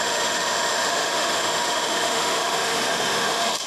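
Electric heat gun running steadily, a constant blowing noise with a fixed whine, then switched off, cutting out sharply near the end.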